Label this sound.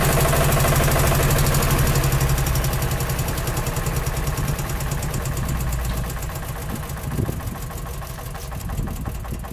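engine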